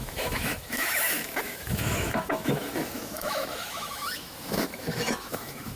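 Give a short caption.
Small ride-on mower tyre being worked off its wheel rim on a manual tyre changer with a metal tyre lever: scattered rubber squeaks and knocks of the lever and wheel.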